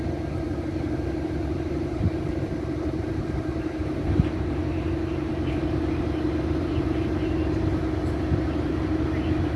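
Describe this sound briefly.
A standing Amtrak passenger train idling, its diesel locomotives and cars running steadily: a low rumble with a constant hum.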